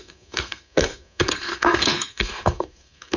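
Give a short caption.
Lace bobbins clicking and clattering against one another as pairs are crossed and twisted in cloth stitch.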